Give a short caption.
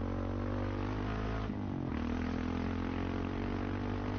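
Honda ATV engine running while being ridden on a trail, its pitch rising and falling as the throttle changes.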